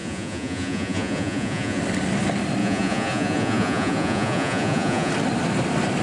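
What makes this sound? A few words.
train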